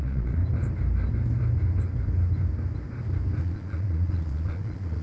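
Low rumble of a motor tanker barge's diesel engine as the barge passes close below, mixed with wind buffeting the microphone.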